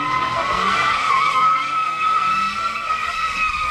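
A car's tyres screeching without a break as it spins doughnuts, its engine revving in rising pulls underneath. Faint crowd voices are in the background.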